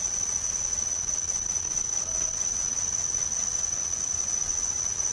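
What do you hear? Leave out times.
Galvo laser marking machine at work engraving wood: a steady high-pitched whine over a faint hiss.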